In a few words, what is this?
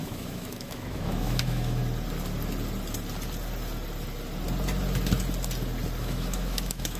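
vehicle engine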